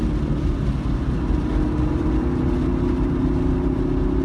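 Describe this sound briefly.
Car engine running hard on a race track, heard from inside the cabin. Its note rises and falls several times as the car accelerates and slows for corners, over a heavy rumble of wind and road noise.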